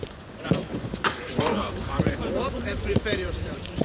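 A football struck hard, a single sharp thud about two-thirds of a second in, followed by a second, lighter knock about half a second later.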